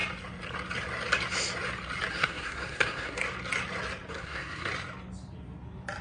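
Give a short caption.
Wire whisk beating a milk-and-sugar mixture in a plastic mixing bowl: a fast, steady scraping and clicking of the wires against the bowl.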